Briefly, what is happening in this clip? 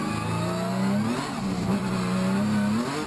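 Hyundai Genesis Coupe hill-climb race car engine at high revs, heard from inside the cockpit.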